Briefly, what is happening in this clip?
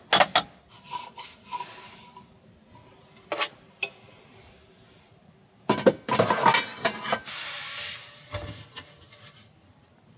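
Tidying-up handling sounds: irregular sharp clicks and knocks of a small hot-sandwich maker and other items being handled and set down on a table, with stretches of paper-towel rustling and wiping.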